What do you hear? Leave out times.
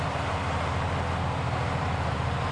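Claas Jaguar self-propelled forage harvester running under load as it chops maize, a steady engine noise with a tractor's engine running alongside in the first part.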